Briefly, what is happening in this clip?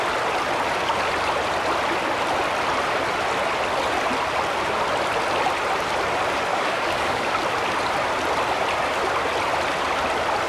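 Shallow brook rippling over stones, a steady, even rush of water with no breaks.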